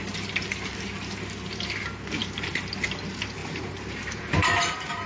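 Hot frying oil in a pan sizzling, with many small scattered crackles, and a short louder clatter about four and a half seconds in.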